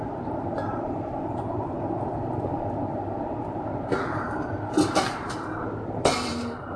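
Metal spatula scraping and clanking against a wok while stir-frying green beans with ground meat, loudest in a few strokes from about three and a half seconds in, over a steady low background noise.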